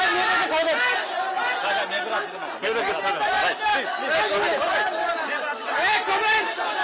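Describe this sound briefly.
Crowd of many voices shouting and yelling over one another, loud and without a break.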